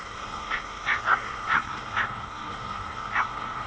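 Six short, high-pitched animal calls, yelps or cries at uneven intervals, five close together and a last one about a second later.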